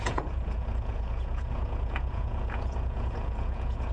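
Charter fishing boat's engine running steadily with a deep drone, under a rushing noise of wind and water along the hull as the boat moves through chop. A few short sharp clicks or knocks, the strongest just after the start.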